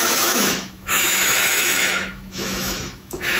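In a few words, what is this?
breathing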